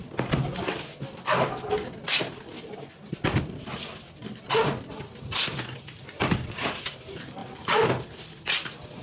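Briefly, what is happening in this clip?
Irregular rustles and light knocks from metal trays of sweets, wrapped in plastic cling film, being handled and set down, with a few brief squeaks among them.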